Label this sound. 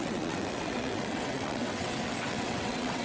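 freight train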